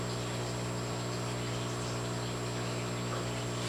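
A steady low hum at one constant pitch with a stack of overtones, a faint hiss and a thin high whine above it.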